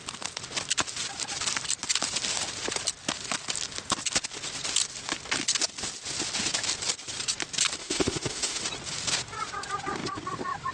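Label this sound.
bubble wrap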